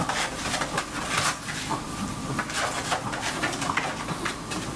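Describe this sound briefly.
A Maltese dog's paws on disposable pee pads over a plastic tray.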